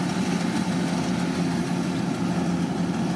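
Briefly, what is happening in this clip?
Kubota DC-108X rice combine harvester running steadily while cutting: the constant drone of its diesel engine and working machinery, with no let-up.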